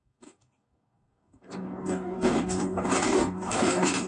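Ice cubes clattering, being added for a smoothie, starting about one and a half seconds in, over a steady low hum.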